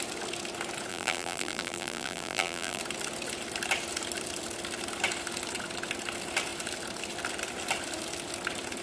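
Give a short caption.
Hydraulic ram pump running: its waste valve clacks shut again and again in a steady rhythm, with water splashing out around the valve.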